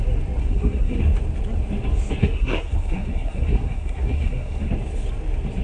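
Moving passenger train running, heard from inside the carriage: a steady low rumble.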